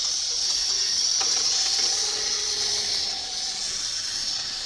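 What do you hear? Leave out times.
Märklin Z-scale E40 electric locomotive running along the track.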